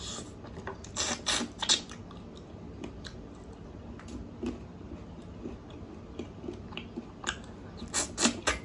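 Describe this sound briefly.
Close-up chewing and biting of chicken curry and rice eaten by hand: a run of small wet mouth clicks.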